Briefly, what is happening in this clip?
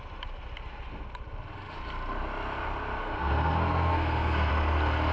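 Motorcycle engine pulling uphill.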